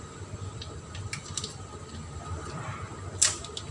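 Light handling of a plastic seasoning packet over a cooking pot: a few faint clicks and crinkles, with one sharper click about three and a half seconds in.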